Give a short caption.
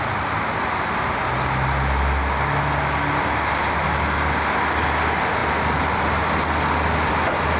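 A commuter train running along the platform at close range: steady rolling and wheel noise over a low hum that shifts pitch in steps.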